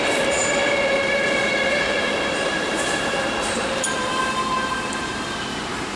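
New York City subway train running through the station: a steady rumble under a whine of several held high tones, slowly fading.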